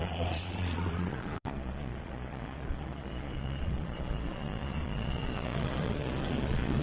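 Street traffic noise: a motor vehicle running close by, its low rumble building toward the end.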